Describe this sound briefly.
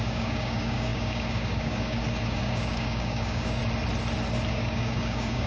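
Marinated chicken thighs and pork chops sizzling in a frying pan, with a steady low mechanical hum underneath.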